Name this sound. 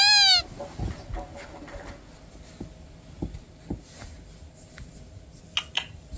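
cat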